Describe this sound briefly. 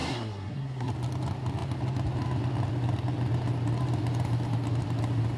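Pulling tractor's engine running hard as it drags a weight-transfer sled, its pitch wavering up and down under the load.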